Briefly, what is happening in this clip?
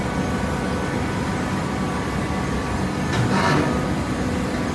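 Horizontal baler machinery running with a steady hum made up of several tones.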